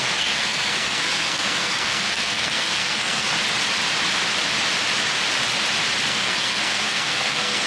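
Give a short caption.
Heavy rain pouring steadily, a dense even hiss, with a few sharp ticks of drops striking something close by.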